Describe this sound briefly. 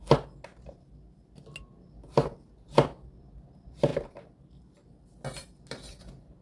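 Kitchen knife slicing a Korean squash on a wooden cutting board, each cut ending in a sharp knock on the board.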